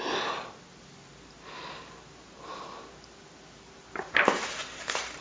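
Soft breaths close to the microphone. About four seconds in comes a short flurry of paper rustles and clicks as a workbook page is turned.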